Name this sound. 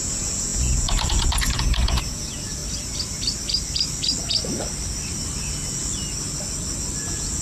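insects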